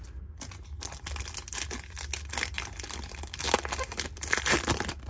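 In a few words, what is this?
foil wrapper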